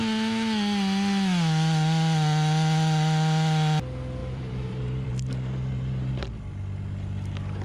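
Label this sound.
chainsaw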